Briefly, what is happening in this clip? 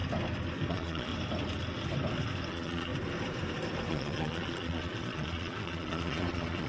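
Heavy truck's diesel engine and road noise heard from inside the cab while driving slowly.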